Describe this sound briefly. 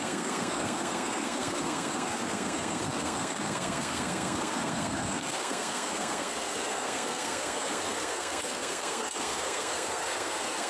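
Steady rushing noise of heavy rain and runoff water flowing over flooded ground, with a thin, steady high-pitched tone above it.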